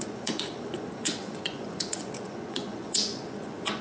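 A finger poking and pressing soft slime in a plastic tub, making a run of irregular sharp clicks and little pops, the loudest about three seconds in.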